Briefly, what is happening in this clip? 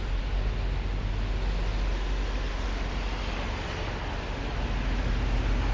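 Traffic on wet city streets.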